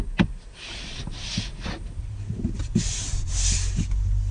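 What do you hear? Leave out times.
Hands working a ribbed plastic hose and plastic trim along a car's door sill.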